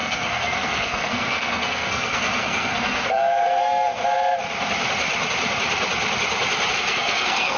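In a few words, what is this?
steam locomotive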